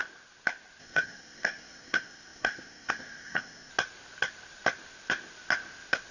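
A futon draped over a metal rail being beaten with a wire coat hanger: sharp, evenly paced slaps at about two a second.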